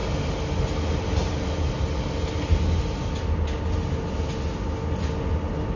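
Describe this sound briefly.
Coin-operated tumble dryer running with clothes tumbling in the drum.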